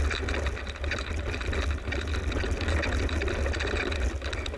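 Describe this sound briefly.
Mountain bike ridden along a rough dirt singletrack: a steady wind rumble on the action camera's microphone, with tyre noise on the dirt and scattered clicks and rattles from the bike.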